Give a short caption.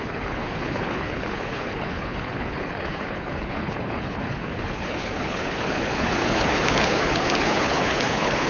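Wind rushing over the microphone of a small keychain camera riding on a radio-controlled airplane in flight.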